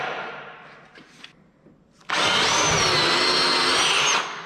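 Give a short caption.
Cordless drills running in a series of short bursts as holes are bored through a drilling jig into a particle-board cabinet panel. Each burst starts sharply and fades.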